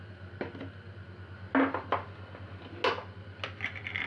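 Kitchen clatter of a metal tin being handled on a countertop: several separate knocks, the loudest about one and a half seconds in, and a short ringing clink near the end, over a steady low hum.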